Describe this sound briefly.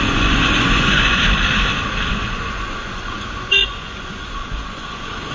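Sport motorcycle engine running under way, with road and wind noise, as heard by an onboard camera.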